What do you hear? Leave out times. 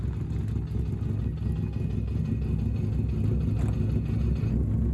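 Nissan Silvia S13's naturally aspirated 2.2-litre four-cylinder, on four individual throttle bodies and a straight-pipe exhaust, idling loudly.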